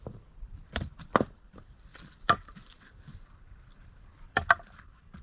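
A handful of sharp knocks at irregular intervals, with two close together about four and a half seconds in.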